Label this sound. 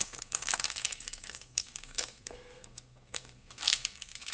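foil wrapper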